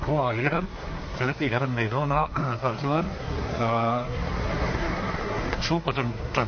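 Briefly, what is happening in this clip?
Sport motorcycle's engine running steadily while riding, heard from the rider's position, with a person talking over it almost throughout.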